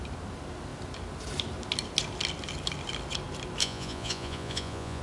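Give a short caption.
Japanese red inkpot (shutsubo) being handled: a single sharp click.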